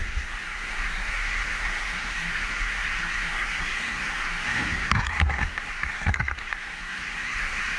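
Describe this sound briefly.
Waterfall pouring into a plunge pool: a steady rushing hiss of falling water.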